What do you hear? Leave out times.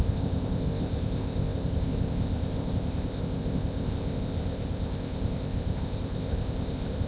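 Embraer ERJ-175's GE CF34-8E turbofans at taxi power, heard inside the cabin: a steady low rumble with a faint steady whine.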